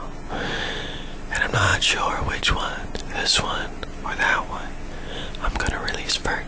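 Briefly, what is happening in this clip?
A person whispering softly, with short pauses between phrases.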